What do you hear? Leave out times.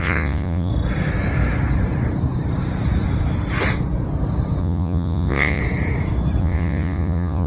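Insects singing in grassland: a steady high buzz with shorter calls coming and going, over a faint low rumble.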